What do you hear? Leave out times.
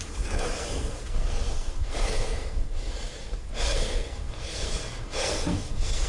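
A man breathing heavily.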